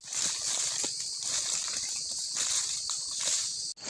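Tropical forest ambience: a steady high insect drone, with irregular rustling crackles like footsteps or handling in dry leaf litter.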